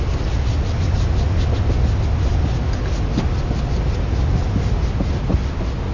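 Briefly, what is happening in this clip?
Vinyl wrap film being rubbed and squeegeed down onto a car's rear door: a continuous run of faint scratchy strokes over a steady low rumble.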